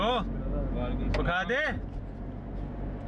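Steady low rumble inside a vehicle's cabin, with a man's voice speaking briefly over it twice.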